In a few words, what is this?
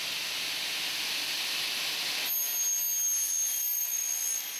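mitre saw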